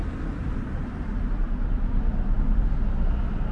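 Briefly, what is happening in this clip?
Road traffic on a city street.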